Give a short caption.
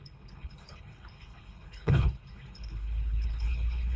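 Car driving over a rough dirt track, heard from inside the cabin.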